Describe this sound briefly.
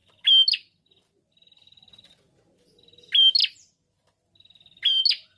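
Caged ashy tailorbird (prenjak kepala merah) calling.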